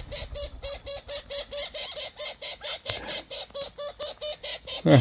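Australian king parrots: a young bird gives a rapid, even run of harsh begging calls, about six or seven a second, the call it makes to be fed by its parents. About five seconds in, a single louder call sweeps steeply down in pitch.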